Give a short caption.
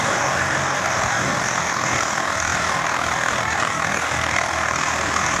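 Al-Ghazi tractor's diesel engine running steadily, driving a wheat thresher, with the thresher's steady whirring rush over the engine hum.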